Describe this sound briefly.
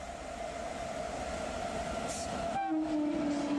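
Express train sounding its horn in several long blasts with short gaps as it approaches.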